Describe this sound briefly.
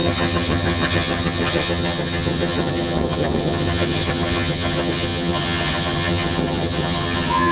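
Narrow-gauge steam locomotive hauling a passenger train past, its exhaust and the wheels on the rails getting louder as it draws near.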